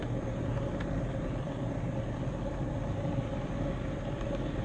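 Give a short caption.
HO scale model camera train running along the layout's track: a steady mechanical hum and rumble from its motor and wheels.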